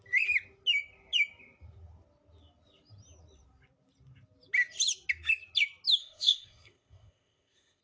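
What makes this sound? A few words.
leafbird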